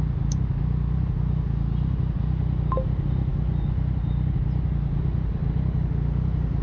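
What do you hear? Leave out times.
Yamaha MT-09's three-cylinder engine breathing through an Akrapovic exhaust, running steadily at an even, unchanging engine speed.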